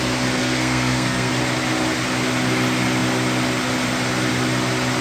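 Steady electrical hum over a faint even hiss.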